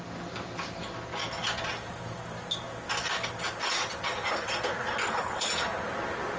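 Metal leather stamps and tools being handled on a bench: a run of irregular clinks and knocks, busiest from about two and a half to five and a half seconds in.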